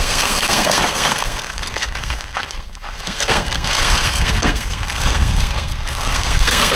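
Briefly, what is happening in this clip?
Toyota Tundra pickup driving over gravel.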